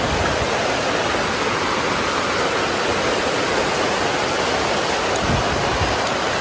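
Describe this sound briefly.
Heavy rain falling steadily on the street and roofs, an even, unbroken hiss.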